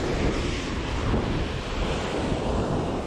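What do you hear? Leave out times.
Sea waves washing against shore rocks, with wind buffeting the microphone in uneven gusts.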